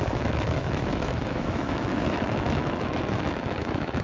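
Fireworks finale: a dense, unbroken barrage of shells bursting together, with rapid bangs and crackling blending into one continuous din.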